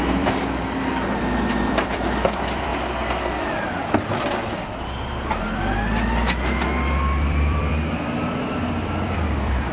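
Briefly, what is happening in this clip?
2001 Peterbilt garbage truck with an Amrep automated side-loader arm working curbside carts. The diesel engine revs up and down several times to drive the hydraulic arm as it lifts, dumps and sets down carts.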